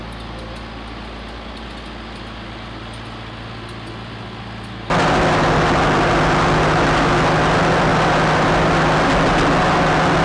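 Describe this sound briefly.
John Deere 450C crawler dozer's diesel engine running steadily while the machine is driven, a test of whether its freshly adjusted clutch now takes up the drive.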